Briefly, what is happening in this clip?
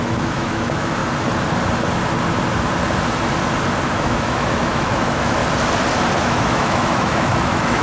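City street traffic: cars passing one after another, each a swell of tyre and engine noise.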